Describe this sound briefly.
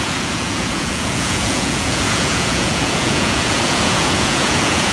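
Rough sea surf breaking and washing up a sandy beach in foamy water.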